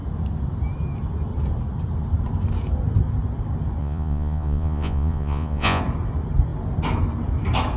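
Sharp metal clanks and knocks from gear being handled on a car-hauler trailer, a handful spread through the second half, the loudest about five and a half seconds in, over a steady low rumble.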